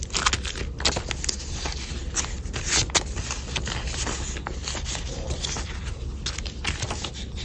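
Paper and plastic sticker sheets and packets rustling and crinkling as they are sorted by hand, a soft run of irregular crackles and rustles.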